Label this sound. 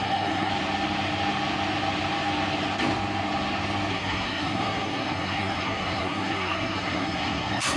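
washing machine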